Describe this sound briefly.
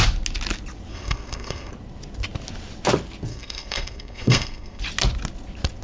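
Trading cards and their packaging being handled on a table: a scatter of short, sharp clicks and snaps.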